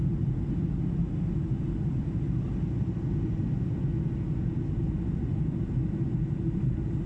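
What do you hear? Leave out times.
Jet airliner cabin noise heard from a window seat beside the turbofan engine: a loud, steady low rumble with a faint steady whine above it.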